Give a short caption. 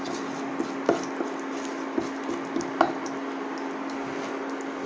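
Wooden spatula stirring and occasionally knocking in a non-stick wok as cumin and curry leaves fry gently in oil and ghee, with scattered clicks over a steady hum and a soft sizzle.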